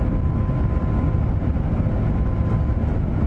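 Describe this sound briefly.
Cabin noise of an Airbus A350-1000 airliner on final approach with gear down, heard from inside the cabin. A steady deep rumble from its Rolls-Royce Trent XWB engines carries two steady engine tones.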